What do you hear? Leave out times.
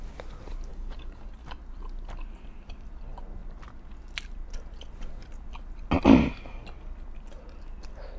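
Close-up chewing and eating sounds of tteokbokki rice cakes and ramen noodles, with many small mouth clicks and a few louder bursts along the way.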